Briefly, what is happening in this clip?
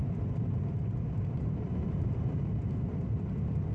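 Jet airliner engines heard from inside the cabin.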